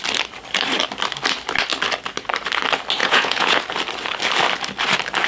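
Crinkling and crackling of sealed plastic chest-seal packets being handled and pushed into a nylon first aid pouch, irregular and continuous.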